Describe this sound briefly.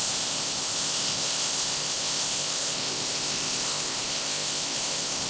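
Fadal VMC-4525 CNC vertical machining center running under power: a steady hiss with a low, even hum.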